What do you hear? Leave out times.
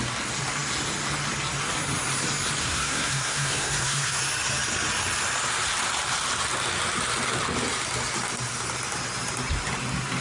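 Model train (a steam-outline locomotive hauling coaches) running on its track: a steady rushing rattle of wheels on rail with a low motor hum underneath, swelling and fading several times as the train comes nearer and moves away.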